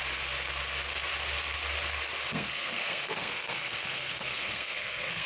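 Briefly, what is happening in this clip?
Chicken pieces sizzling as they fry in a pot, stirred with a wooden spoon that knocks now and then against the pan, making scattered sharp clicks over a steady hiss.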